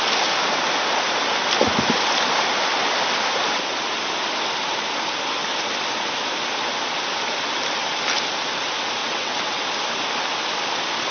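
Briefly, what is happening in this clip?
Steady rushing of a shallow stream running over rocks, with a few sharp knocks of stones being handled.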